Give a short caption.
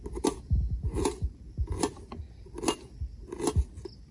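Kitchen knife chopping an onion on a steel plate.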